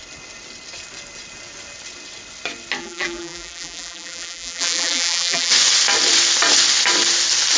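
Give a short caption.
Bacon strips sizzling in a cast-iron pan as their fat renders out, with a spatula scraping across the pan several times.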